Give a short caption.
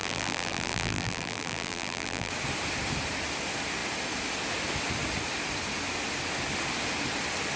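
Rain-swollen stream rushing over rocks and a low stepped weir: a steady roar of white water, with the uneven low rumble of wind buffeting the microphone.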